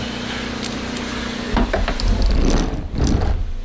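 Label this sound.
camera handling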